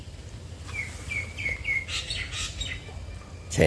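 A songbird calling: a quick run of four short, falling whistled notes about a second in, then fainter high calls.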